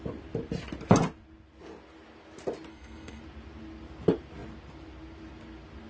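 A steel tomahawk head and its metal-capped handle clunking and knocking on a wooden workbench as it is handled and set down. There is a quick cluster of knocks with the loudest about half a second in, then two single knocks, over a steady low hum.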